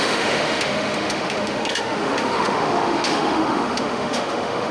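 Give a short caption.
Road traffic on the bridge deck.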